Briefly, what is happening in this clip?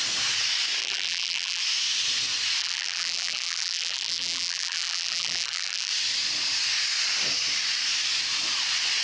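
Gravity-feed paint spray gun hissing steadily as compressed air atomises the light gray base coat.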